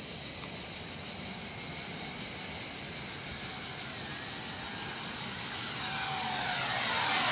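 Insects buzzing steadily and shrilly. In the last two seconds the motors and propellers of a WLToys V333 Cyclone II quadcopter flying close by whine louder, their pitch wavering up and down as the throttle changes.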